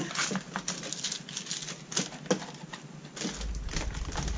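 Plastic packets of papercraft embellishments crinkling and rustling as they are handled and slid into a clear plastic storage box, with many small clicks and taps.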